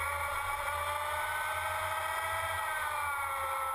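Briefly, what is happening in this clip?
Onboard sound of the SGT FE11 Formula Student electric race car: a high-pitched drive whine that rises and falls again and again as the car speeds up and slows for corners, over a low rumble of wind and tyres.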